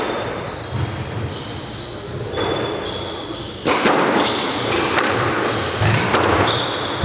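Squash rally beginning with a serve about three and a half seconds in: sharp cracks of the ball off rackets and the court walls, about two a second, with short sneaker squeaks on the hardwood floor between the hits. Before the serve, only a few quieter knocks.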